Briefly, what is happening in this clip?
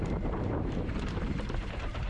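Wind rushing over the action camera's microphone and tyres rolling over a dirt forest trail as a downhill mountain bike descends, with a few sharp knocks from bumps.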